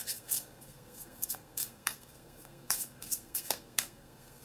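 Oracle card deck being shuffled by hand: a run of short, irregularly spaced card flicks and taps.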